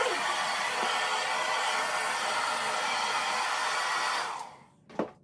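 Handheld hair dryer blowing on its cool setting: a steady rush of air that is switched off about three-quarters of the way through and dies away quickly. A single short knock follows.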